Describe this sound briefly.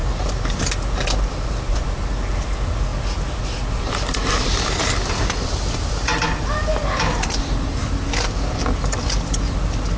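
Kittens moving about in a plastic pet carrier: scattered light clicks and scratches of paws and claws on blanket, plastic and a rope basket.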